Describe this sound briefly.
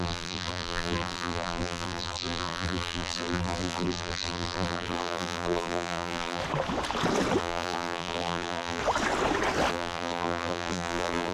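Paddling an inflatable Alpacka Classic packraft into a light headwind: paddle strokes splash and small waves slap against the hull, with wind buffeting the microphone.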